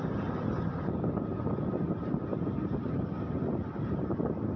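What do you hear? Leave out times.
A tugboat's diesel engines running loud and steady, heard from on board.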